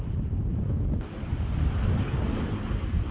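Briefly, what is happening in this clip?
Military helicopters flying, heard as a steady rotor and engine rumble.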